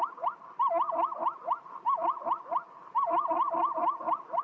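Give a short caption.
Plains zebras calling: rapid runs of short, barking, yelping calls that come in bouts with brief pauses.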